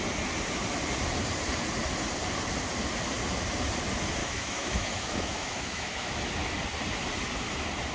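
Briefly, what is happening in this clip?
Waterfall rushing.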